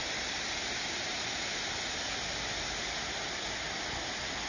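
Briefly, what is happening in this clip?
Steady rush of water pouring over a low dam spillway into the pool below.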